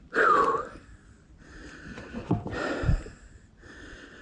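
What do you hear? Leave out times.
A man breathing hard with excitement after a kill: quick, regular breaths in and out.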